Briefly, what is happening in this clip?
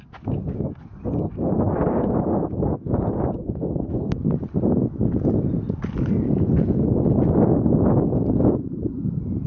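Wind buffeting the phone's microphone in gusts, with walking footsteps over rock and grass, played back at double speed.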